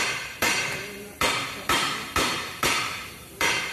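A hammer striking the steel front suspension of a Mazda CX-5 at the steering knuckle to knock the lower arm's ball joint loose. There are seven sharp metallic blows, about two a second, and each rings briefly.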